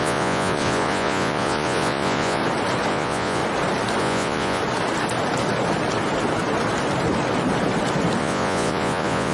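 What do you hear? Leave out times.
Rain falling steadily, an even hiss without breaks.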